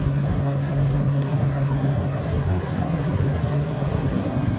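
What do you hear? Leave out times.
Liebherr 984 hydraulic excavator's diesel engine running steadily under working load.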